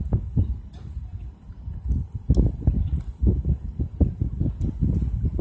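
Wind buffeting a phone's microphone, heard as irregular low thumps and rumbles.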